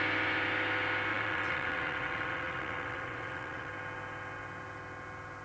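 Cymbals ringing out after the last strikes, a long ring that fades slowly and evenly without any new hit.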